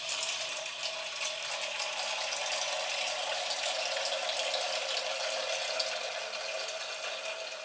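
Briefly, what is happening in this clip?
Sharp clinks and knocks of crockery and cutlery at irregular intervals.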